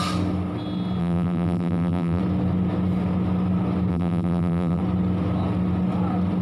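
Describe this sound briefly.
Steady low mechanical hum of commercial kitchen machinery under a large pot of curry.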